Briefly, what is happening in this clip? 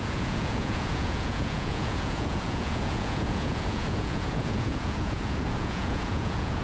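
Steady rushing noise of a car driving on a wet road in the rain, with a deep rumble underneath.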